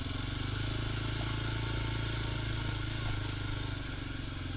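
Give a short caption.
Kymco MXU quad bike's engine running while riding over a rough track.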